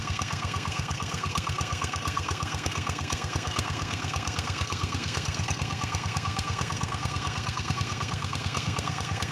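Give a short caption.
Single-cylinder diesel engine of a công nông two-wheel tractor chugging at a fast, even beat under load, hauling a trailer of rice sacks over a slippery mud track. The beat stays steady throughout.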